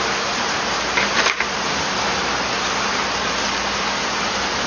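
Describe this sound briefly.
Steady hiss of room noise with scattered clicks, crinkles and knocks as an instant-ramen packet is handled and the dry noodles and soup powder go into a paper bowl.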